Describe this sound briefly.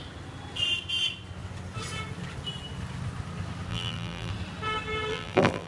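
Street traffic noise.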